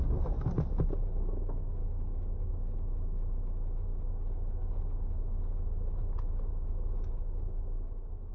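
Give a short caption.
Engine and road noise of a moving car heard from inside the cabin through a dashcam microphone.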